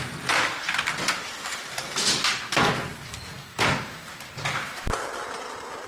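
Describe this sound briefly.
Skateboard pops, landings and truck hits.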